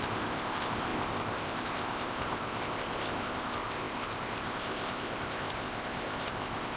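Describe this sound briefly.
Steady rain falling, an even hiss with scattered sharp ticks of single drops.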